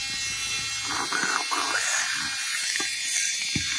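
A few faint clicks and light handling taps over a steady, high-pitched buzzing hiss.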